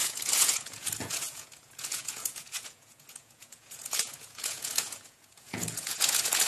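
Clear plastic packaging bag around a plush toy crinkling in irregular bursts as it is handled and pulled open.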